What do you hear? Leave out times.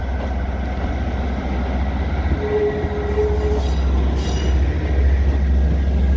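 British Rail Class 158 diesel multiple unit running through the station, its diesel engines' deep rumble growing louder as it draws near, with a long high whine that wanders slightly in pitch.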